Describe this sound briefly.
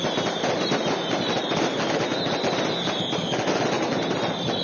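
Fireworks and firecrackers going off without a break: dense crackling and sharp bangs.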